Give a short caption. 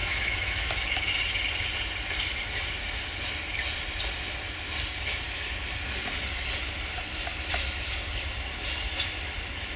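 Empty coal hopper wagons of a freight train rolling past at a distance, over a steady low rumble.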